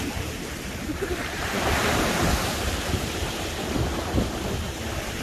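Sea waves washing and breaking against shoreline rocks, with wind buffeting the microphone; the surf swells louder about one and a half seconds in.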